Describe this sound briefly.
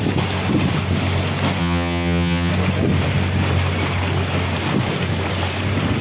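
A boat's engine hums steadily at low speed.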